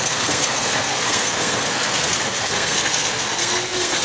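Hail and heavy rain falling steadily, a loud, dense, even noise with no break.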